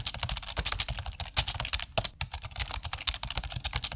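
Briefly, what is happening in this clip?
Rapid typing on a keyboard.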